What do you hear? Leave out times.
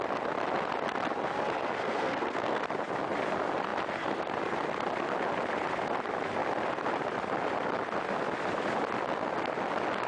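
Motorcycle riding at speed, heard from on the bike: heavy wind rush on the microphone over the engine.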